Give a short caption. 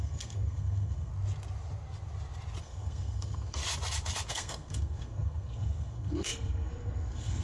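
Red plastic soil scoop scraping and pouring gritty topdressing soil around potted succulents, in a few short rustling bursts with small clicks, over a steady low rumble.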